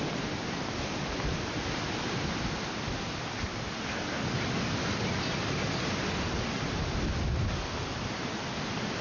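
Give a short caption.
Steady wash of ocean surf breaking on the shore, mixed with wind buffeting the microphone.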